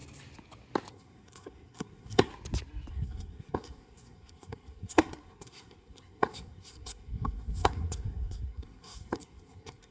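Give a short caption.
Tennis rally on a hard court.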